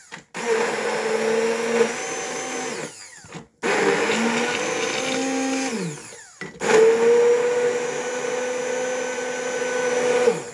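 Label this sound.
blender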